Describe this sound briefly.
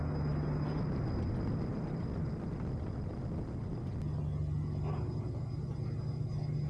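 A steady low mechanical hum with a thin high-pitched whine over it.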